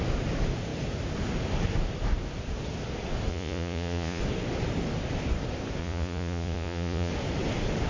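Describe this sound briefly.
Storm wind buffeting the microphone in gusts over the steady rush of rough sea.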